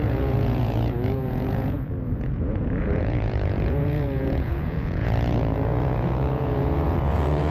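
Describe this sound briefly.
Beta 300 RR two-stroke single-cylinder enduro motorcycle engine at hard throttle, its pitch climbing and dropping back again and again as it is shifted up through the gears.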